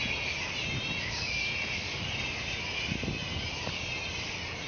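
A roosting colony of flying foxes (fruit bats) calling all at once: a dense, continuous, high-pitched racket of overlapping squeals and chatter.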